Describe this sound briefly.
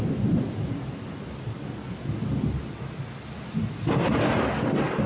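Thunder rumbling over steady rain.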